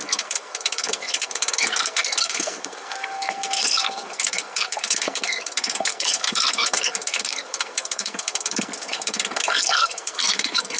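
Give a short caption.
Rain pattering: a dense, irregular patter of small drops, with scattered sharper clicks.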